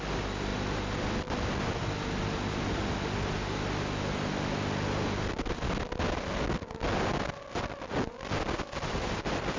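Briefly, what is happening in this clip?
Loud steady hiss and buzz on the audio track of an analog FPV video link recorded by the goggles' DVR, with a faint wavering tone.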